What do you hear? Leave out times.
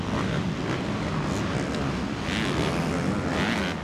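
Motocross bike engines racing on a dirt track, revving hard up and down through the gears.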